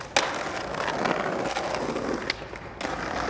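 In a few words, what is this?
skateboard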